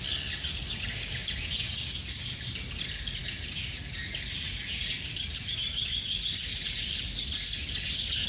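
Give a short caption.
A large flock of small birds chirping and twittering in a dense, continuous high chorus.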